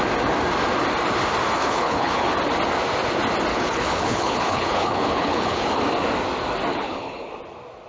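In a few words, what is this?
train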